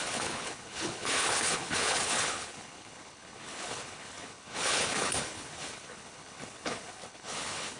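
Rustling and shuffling of a jacket as a person shifts and turns around, in several bursts, with a sharp click about five seconds in.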